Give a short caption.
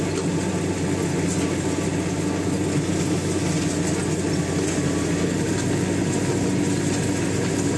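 Farm tractor engine running steadily.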